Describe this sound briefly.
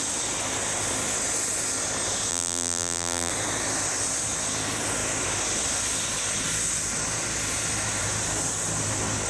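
BK117 C-2 helicopter's twin turboshaft engines running up during start-up, with a steady high turbine whine and hiss.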